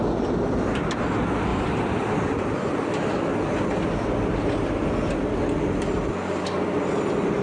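Steady machinery drone inside a ship's vehicle deck, with a few light clicks of footsteps on metal stairs.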